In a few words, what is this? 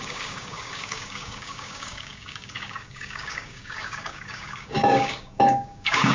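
pouring water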